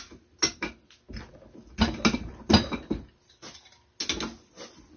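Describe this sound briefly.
Metal clicks and clanks of tongue-and-groove pliers gripping and turning parts on a steel electric water valve clamped in a vise.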